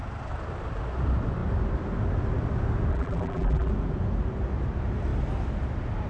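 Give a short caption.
Car driving through city traffic: a steady low road and engine noise with other cars passing.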